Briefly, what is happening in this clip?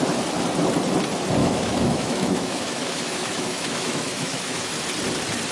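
Rain falling steadily during a thunderstorm.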